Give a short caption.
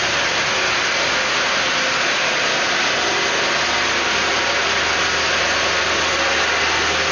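CD horizontal bandsaw running as it saws a log, a loud steady hiss of the band blade over the hum of its motors.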